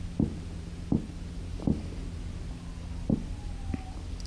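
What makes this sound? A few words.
knock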